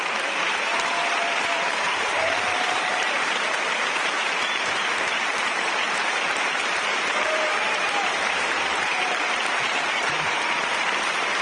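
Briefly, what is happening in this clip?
A large audience applauding steadily and without a break, with a few voices calling out here and there.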